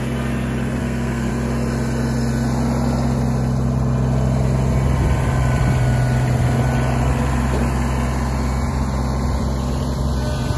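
Kubota BX sub-compact tractor's diesel engine running steadily while it works snow with a rear blade.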